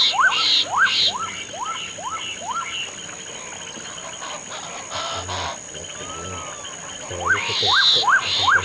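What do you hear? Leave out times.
A pair of black-capped donacobius in their duetting display.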